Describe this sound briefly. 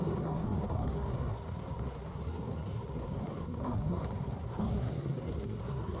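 Brazing torch flame burning with a steady hiss while a filter drier is brazed into the copper refrigerant line.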